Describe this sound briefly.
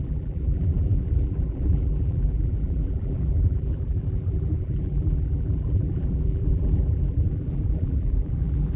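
Steady low rumble of a car's engine and tyres heard from inside the cabin while driving on a concrete road.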